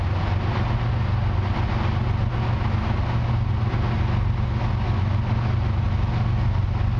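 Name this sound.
diesel locomotive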